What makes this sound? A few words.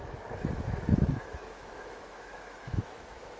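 wind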